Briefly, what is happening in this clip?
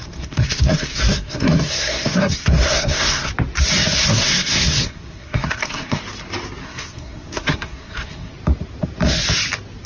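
Hands pressing and smoothing a freshly glued sheet of patterned paper onto a card base.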